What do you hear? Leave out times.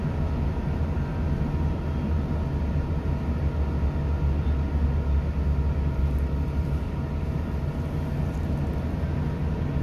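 British Rail Class 166 diesel multiple unit running at speed, heard from inside the passenger saloon: a steady low drone from its underfloor diesel engines and rumble of the wheels on the track, with a few faint steady whining tones above it.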